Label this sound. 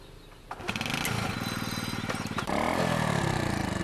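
motorbike engine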